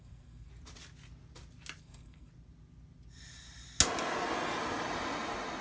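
Handheld gas torch lighting: the gas starts to hiss, a sharp click as it lights a little after three and a half seconds in, then the flame burns with a steady loud rushing hiss that slowly eases. A few faint clicks of handling come before it.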